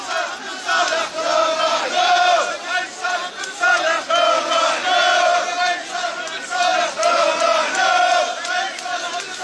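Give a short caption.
A large crowd of marching protesters chanting slogans in unison.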